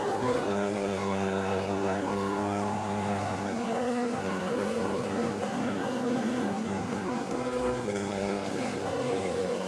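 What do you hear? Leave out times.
Engine of a Polaris side-by-side on giant paddle-style mud tyres running hard at high, steady revs as it churns through a deep mud hole.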